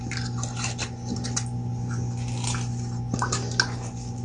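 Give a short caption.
Wet gravel and sand crunching and scraping under a hand as a cut plastic cup is pressed into it, in scattered short clicks and scrapes. A steady low hum runs underneath.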